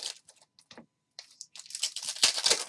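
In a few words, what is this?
card pack wrapper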